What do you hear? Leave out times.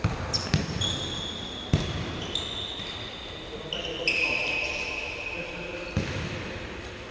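Futsal ball being kicked and passed on a hard indoor court.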